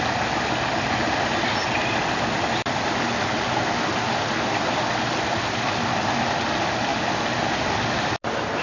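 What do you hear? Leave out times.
Steady rush of running water.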